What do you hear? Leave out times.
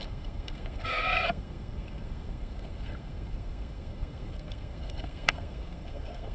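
Muffled underwater ambience picked up by a submerged camera.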